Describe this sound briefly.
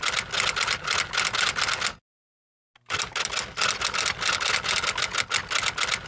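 Typewriter keys clacking rapidly in a steady run of keystrokes, broken by two short pauses.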